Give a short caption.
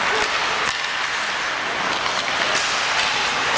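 Ice hockey rink sound during play: a steady hiss of skates on the ice and crowd noise, with several sharp clacks of sticks and puck, and a couple of faint distant calls.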